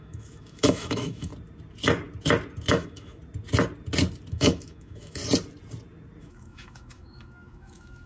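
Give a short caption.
Chef's knife slicing through an onion and striking a wooden cutting board.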